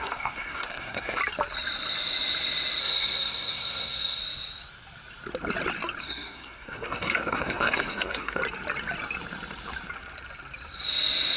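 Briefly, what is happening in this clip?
Scuba diver breathing underwater through a regulator.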